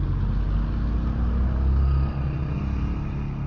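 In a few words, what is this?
vehicle engine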